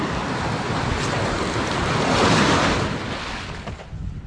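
Sea waves breaking and washing over shoreline rocks, with wind buffeting the microphone. The surf swells about two seconds in, then drops lower near the end.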